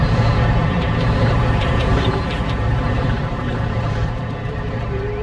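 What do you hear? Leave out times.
Soundtrack fading out: sustained low tones die away slowly.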